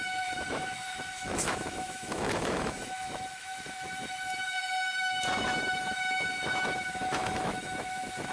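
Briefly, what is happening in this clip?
Tornado warning siren sounding one steady high tone, under strong wind gusting in loud rushes against the house.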